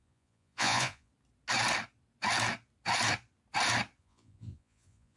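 Handheld mini sewing machine stitching lace onto a paper card in five short mechanical bursts, about two-thirds of a second apart.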